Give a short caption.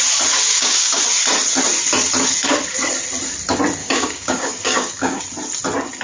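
Steel spoon stirring cashews and raisins frying in ghee in a small steel kadai, clinking and scraping against the pan again and again over a sizzle.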